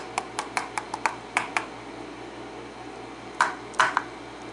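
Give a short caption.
Brass pin-tumbler lock plug being tapped and shaken over a pinning tray to dump out its pins and springs: irregular runs of small sharp metallic clicks and taps.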